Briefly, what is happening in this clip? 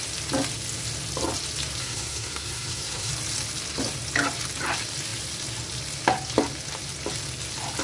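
Garlic, shallots and ginger sizzling steadily in a little oil in a frying pan, being sautéed until fragrant.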